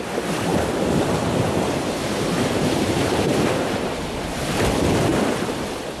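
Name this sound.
ocean waves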